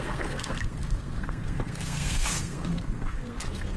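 A plastic bucket scooping water from a shallow muddy pool and throwing it out, with one big splash of water about halfway through. The pool is being bailed dry to get at the fish.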